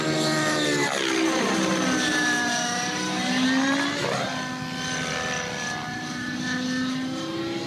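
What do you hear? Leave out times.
Radio-controlled model airplane flying overhead.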